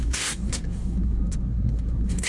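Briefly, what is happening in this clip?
Packing tape pulled off a handheld tape dispenser in short screeching rips, over and over, as it is run along a cardboard box, with rubbing as the tape is pressed down between pulls.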